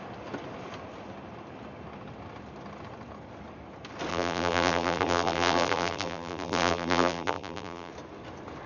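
Steady drone inside a moving truck's cab, from the engine and tyres on a snowy road. A little after three and a half seconds in, a loud crackling hiss lasting about three seconds breaks over it, then fades back to the drone.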